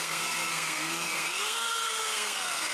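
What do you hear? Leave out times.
Makita UC4020A corded electric chainsaw with a 40 cm bar cutting through a thick log, the motor's pitch sagging as the chain bites into the wood and climbing again as the load eases.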